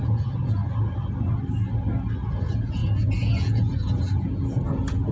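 Steady low rumble of a vehicle's engine and tyres heard from inside the vehicle as it drives along an unpaved track, with a few short rattles and a sharp click near the end.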